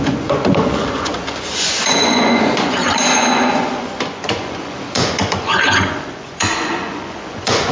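Wooden pressing boards, metal trays and an iron screw press knocking and clinking while pieces of air-dried beef (Bündnerfleisch) are loaded and pressed. A series of sharp knocks, with two ringing metallic clinks about two and three seconds in.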